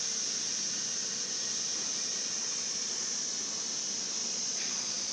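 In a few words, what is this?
plasma cutter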